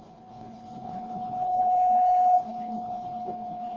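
A faint, steady tone that swells, then drops back suddenly about two and a half seconds in and carries on more quietly.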